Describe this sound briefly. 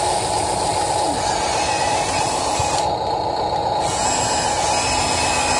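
Electric motors of a Huina RC excavator whining as it works its boom and arm. A lower motor note rises, holds and falls away several times.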